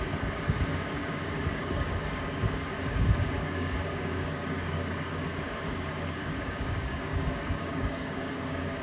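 Besly Beloit Model 318 horizontal disc grinder running free with no work on the disc: the steady hum and whir of its 5 HP spindle motor and spinning 9-inch disc, with a low bump about three seconds in.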